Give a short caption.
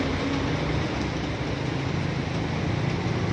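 Heavy rain pouring down steadily on a street, with vehicles driving past on the wet road.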